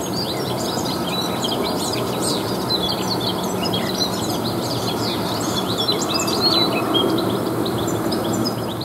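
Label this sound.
songbird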